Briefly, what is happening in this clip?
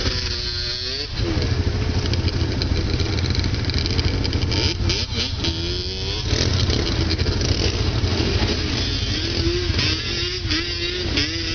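Quad (sport ATV) engines revving up and falling back over and over as the riders accelerate and turn on dirt, with a steady low rumble underneath.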